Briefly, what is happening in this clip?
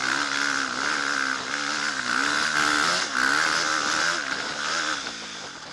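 Motocross bike engine under hard riding, heard from the rider's helmet camera.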